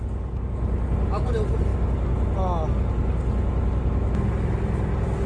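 A fishing boat's engine running steadily, a constant low hum under a few short bursts of voices.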